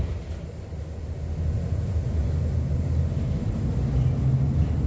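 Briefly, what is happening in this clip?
LVS-86K tram running along the line, a steady low hum of motor and wheels on rails.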